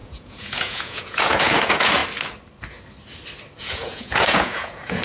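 Thin newsprint pages of a supermarket flyer rustling as they are turned, in two soft swishes: one about one and a half seconds in and another near the end.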